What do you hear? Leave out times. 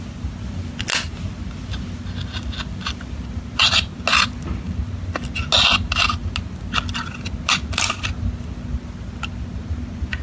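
Irregular sharp clicks and short scrapes of a metal spudger and fingertips working on an opened iPhone's internals, at its connectors and battery.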